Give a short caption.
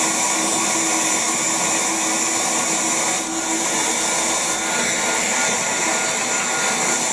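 Bee vacuum running steadily, an even suction rush with a constant hum.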